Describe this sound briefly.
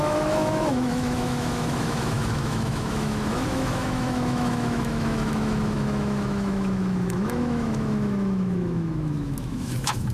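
Nissan GT-R's twin-turbo 3.8-litre V6 with catless Y-pipe exhaust, heard from inside the cabin under hard acceleration, the pitch climbing and dropping sharply at quick upshifts.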